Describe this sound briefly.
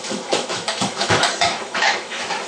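A bowl and cutlery clattering as they are cleared into a kitchen sink.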